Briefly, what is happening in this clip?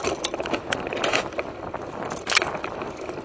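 Mountain bike riding over a rough dirt singletrack, picked up by a camera mounted on the bike: a steady rattle and crunch of tyres and frame, with frequent sharp clicks and knocks over bumps.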